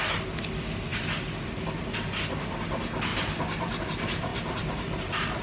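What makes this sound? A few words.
breathing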